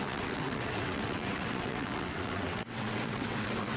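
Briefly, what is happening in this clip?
Steady machine noise like a running fan.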